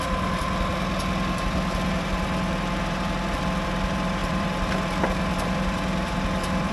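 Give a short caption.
International 340 crawler's engine running steadily at an even speed.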